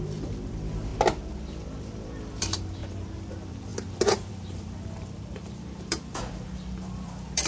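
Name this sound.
spatula and pan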